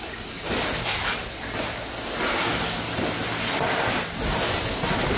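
Several short rustles and light knocks of household things being handled: a woven floor mat being spread out and dishes of food being carried in and set down.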